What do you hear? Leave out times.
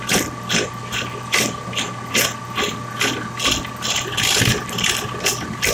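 A hand tool chipping wood out of a wooden airgun stock.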